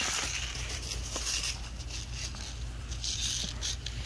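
Small paper seed envelopes rustling as they are handled and shuffled, with a brief rustle at the start and another near the end.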